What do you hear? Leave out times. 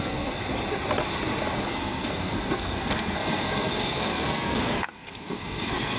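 BR Standard Class 2 2-6-0 steam locomotive No. 78018 and its train of carriages running past, with steady wheel and rail noise.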